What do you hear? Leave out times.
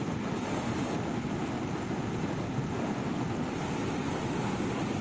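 Whitewater of LeHardy Rapids on the Yellowstone River rushing steadily.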